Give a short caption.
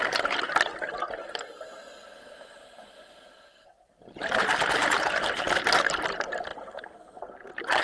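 Scuba regulator exhaust.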